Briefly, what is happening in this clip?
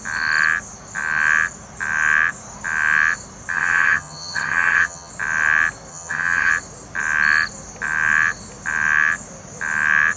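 A night chorus of fast pulsing calls.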